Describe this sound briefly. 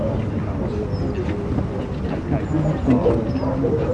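A German shepherd-type dog whining in short rising and falling notes, under a low murmur of voices, with birds chirping now and then.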